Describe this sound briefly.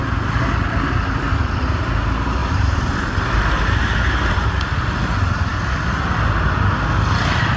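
Motorbike and surrounding street traffic running in dense city traffic, heard from the bike.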